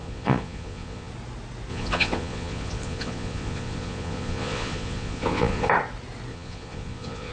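Metal fork clinking and tapping on a ceramic plate while handling a piece of chicken: two sharp clinks, about half a second in and about six seconds in, with a few softer taps between. A faint steady hum underneath.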